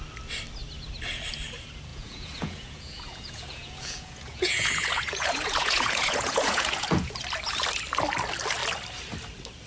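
Kayak paddle splashing and dripping in the water as she paddles, busiest in the second half, with a sharp knock about six and a half seconds in.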